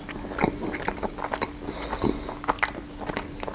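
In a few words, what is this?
eating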